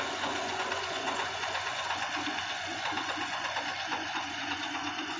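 Compact tracked rice combine harvester running steadily while cutting standing rice. Its engine and cutting and threshing machinery make a dense, continuous mechanical sound with several steady high tones.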